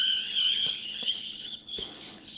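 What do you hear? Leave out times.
A woman shrieking with laughter: a quick run of high laughs.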